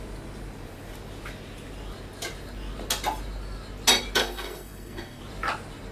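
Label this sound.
toddler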